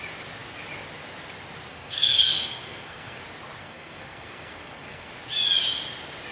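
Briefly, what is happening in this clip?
A bird calling repeatedly.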